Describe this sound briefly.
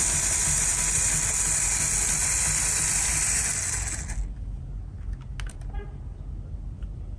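LEGO Technic RC chassis running.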